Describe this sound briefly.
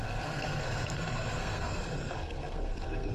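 Underwater scuba-diving sound.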